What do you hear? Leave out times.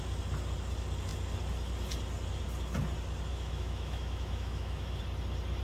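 Steady low drone of an idling engine.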